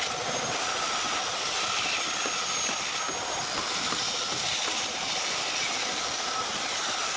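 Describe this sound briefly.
Bandsaw running steadily while its blade cuts through a thick block of wood, a continuous hiss of the cut with a thin high whine that comes and goes.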